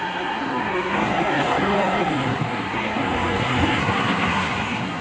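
Handheld heat gun blowing steadily while window tint film is shrunk onto a car windshield: a hiss of rushing air over a low motor hum, louder in the middle and easing off near the end.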